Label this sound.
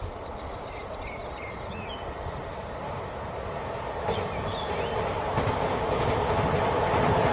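train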